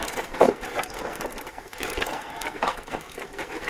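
Rolled diamond painting canvas being rolled back and forth under the hands on a table to relax its curl: a faint rustle with scattered light taps.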